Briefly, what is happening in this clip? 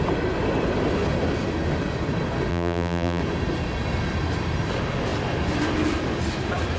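CN freight train of covered hoppers and tank cars rolling steadily past, with its wheels clacking on the rails.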